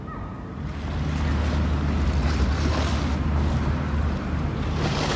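Harbour ambience at a ferry quay: a steady low engine drone from a moored passenger ferry, with wind rushing on the microphone, strongest in a gust near the end. The sound steps up about a second in, after a quieter stretch of indoor hall tone.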